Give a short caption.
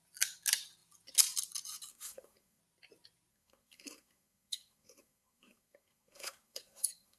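Potato chips being bitten and chewed: a scattering of short, crisp crunches and crackles.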